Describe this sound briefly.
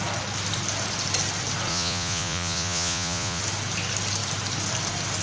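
Marinated chicken skewers deep-frying in hot oil in a frying pan, the oil sizzling steadily.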